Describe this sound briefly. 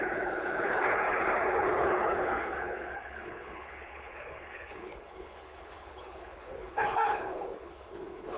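Roadside traffic.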